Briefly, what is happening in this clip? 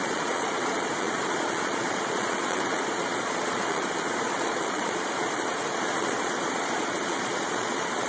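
Whitewater river cascade rushing steadily: a constant, even rush of water pouring over rapids.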